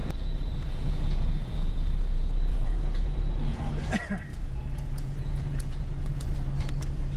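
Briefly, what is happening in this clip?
Steady engine hum and road noise of a car driving along a busy road, heard from inside the vehicle, with traffic passing.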